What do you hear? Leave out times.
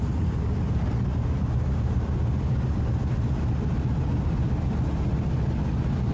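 Diesel engine of a Moskva-type river pleasure boat running steadily while underway at about 14 km/h, heard on board as a constant low drone with an even rushing noise over it.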